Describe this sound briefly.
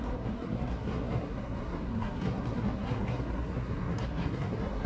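Busy Shinkansen platform ambience: a standing bullet train's steady hum under a general din of the station.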